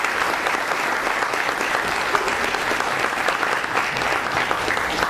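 Audience applauding: a dense, steady clapping that dies away right at the end.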